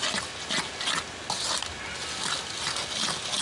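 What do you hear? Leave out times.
A ladle scraping and knocking against a metal pot as grated coconut is stirred into syrup.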